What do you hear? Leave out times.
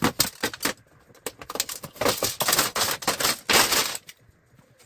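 Irregular bursts of clicking, scraping and tapping as LED backlight strips are pried off and handled against a TV's sheet-metal back frame.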